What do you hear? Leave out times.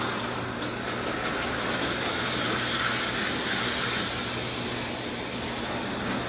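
HO-scale slot cars' small electric motors whirring around the track, the sound swelling each time a car passes, several times, over a steady low hum.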